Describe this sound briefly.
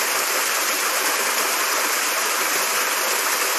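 Water cascading down over rocks in a steady, even rush.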